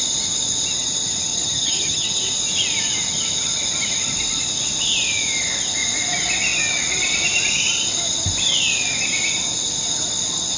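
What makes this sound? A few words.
insects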